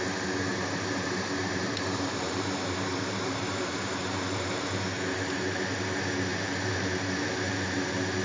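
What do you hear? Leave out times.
Hot air rework station running at the bench: a steady rush of air and fan whir over a low hum.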